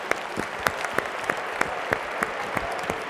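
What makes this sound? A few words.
applause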